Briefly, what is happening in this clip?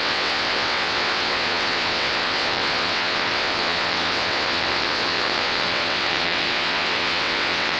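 PET bottle label remover machine running, with a steady, loud rush and splashing of water as the wash water pours out carrying the stripped labels.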